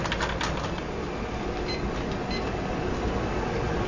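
Steady rushing noise of a commercial kitchen, with a few sharp metallic clinks in the first second as a noodle strainer basket is handled in the noodle boiler.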